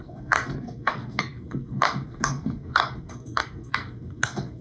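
Silicone pop-it fidget toy, its bubbles pressed down one after another with a finger: a steady run of sharp little pops, about two to three a second.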